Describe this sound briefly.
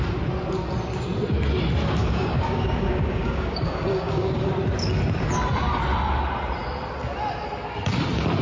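Volleyball rally in a large hall: sharp slaps of hands and forearms on the ball.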